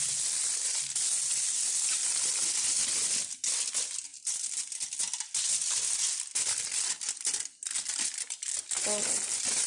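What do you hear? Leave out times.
Aluminium foil wrapper being crinkled, crumpled and pulled open by hand: loud, continuous crackling broken by many short pauses.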